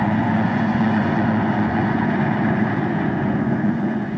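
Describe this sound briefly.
A large helicopter hovering low.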